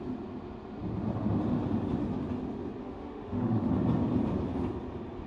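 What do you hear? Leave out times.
Eurostar Class 373 train pulling out and gathering speed as it passes close by.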